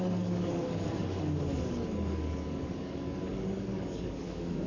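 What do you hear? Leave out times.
BTZ-5201 trolleybus riding with a steady rumble of wheels and body.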